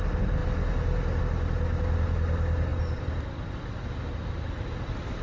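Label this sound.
boat engine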